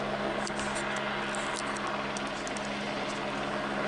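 Light single-engine helicopter flying slowly while towing a cable-pulling rope; its engine and rotors run steadily with a constant low hum.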